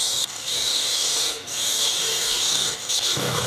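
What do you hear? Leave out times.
Parting tool cutting into a spinning wooden piece on a lathe.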